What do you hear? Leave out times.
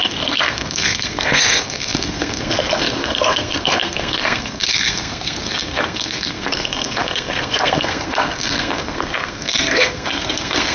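A person chewing a big mouthful of spicy ramen noodles close to the microphone, with many short, wet mouth clicks.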